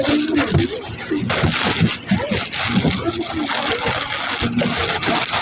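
Clear plastic garment bags crinkling and rustling as they are handled, coming and going unevenly.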